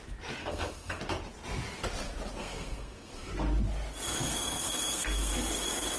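Rustling, shuffling and small knocks of people moving about in a small room, then a heavy low thump about three and a half seconds in, after which a steady hiss sets in.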